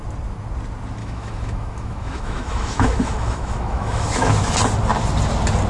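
Used car tyres being handled and tipped over on a brick pavement: a dull thump about two and a half seconds in, then a few knocks and scuffs of rubber, over a low steady rumble.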